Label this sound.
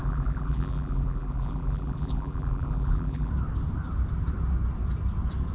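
insects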